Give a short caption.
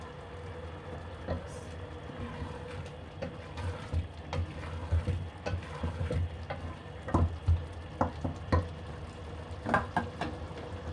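Wooden spoon stirring minced meat and chana dal in an aluminium pot as it simmers and sizzles in freshly added oil, the liquid being cooked off.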